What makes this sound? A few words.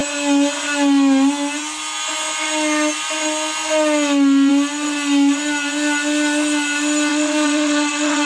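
blower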